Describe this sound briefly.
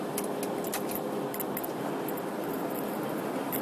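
Steady road and engine noise inside a moving car's cabin at highway speed, with scattered small clicks throughout.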